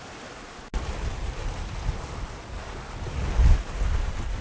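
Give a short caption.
Wind and choppy sea aboard a sailing yacht under way: a steady rush of water and wind.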